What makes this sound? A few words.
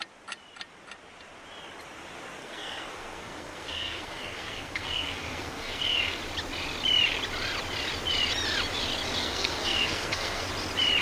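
clock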